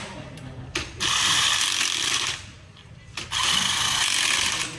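Workshop tool working on metal in two bursts of about a second and a half each, with short pauses between.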